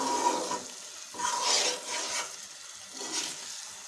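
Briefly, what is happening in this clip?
Onion-and-prawn masala sizzling in a kadhai as it is fried.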